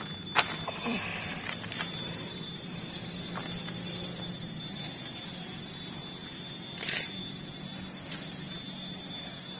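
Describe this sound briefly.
Black plastic seedling polybag crinkling and rustling in scattered bursts as it is pulled and torn away from the soil root ball of a durian seedling. A steady high-pitched tone sounds underneath.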